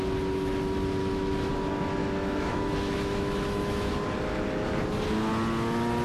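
Sport motorcycle engine pulling at highway speed, its pitch slowly climbing. Near the end the note drops with a gear change, then climbs again, over a steady rush of wind noise.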